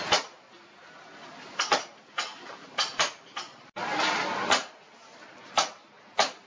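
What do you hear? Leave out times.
Hand hammer blows on red-hot leaf-spring steel on an anvil, forging a knife blade.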